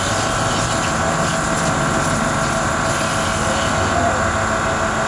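KPT Shakti SPW 1400 electric pressure washer (1400 W, 120 bar) running steadily, its pump motor humming under the hiss of the water jet spraying onto the engine.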